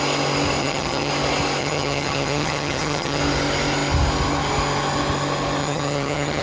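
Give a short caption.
Small electric water pump motor running with a steady hum.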